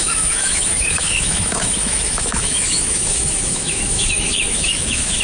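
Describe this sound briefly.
Outdoor field ambience: small birds chirping on and off, over a steady high-pitched whine and low rumbling noise.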